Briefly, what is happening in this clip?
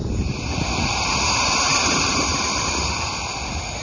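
Nitrogen blowing out through the open end of a cut copper refrigerant line.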